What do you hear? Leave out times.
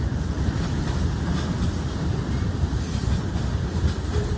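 Mixed freight train cars rolling past on the track.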